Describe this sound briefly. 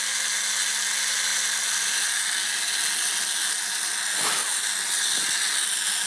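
CNC router spindle running steadily as its small end mill engraves letters into painted wood.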